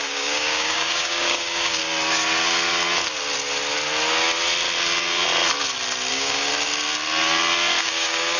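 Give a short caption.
Petrol brushcutter with a BrushDestructor metal blade running at high revs while cutting lantana and long grass.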